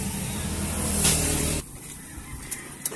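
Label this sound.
vehicle engine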